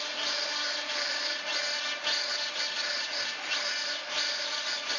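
Automatic silicone sealant tube filling and sealing machine running: a steady mechanical hum with rasping noise and repeated short strokes from its stations cycling at uneven spacing.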